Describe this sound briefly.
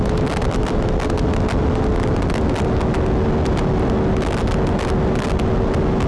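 Aprilia Tuono 660 parallel-twin engine held at high revs at about 200 km/h, a steady engine tone under heavy wind rush buffeting the rider's microphone.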